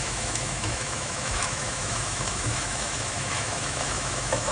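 Vegetable kebabs shallow-frying in hot oil in a pan, a faint steady sizzle, with one light click about one and a half seconds in.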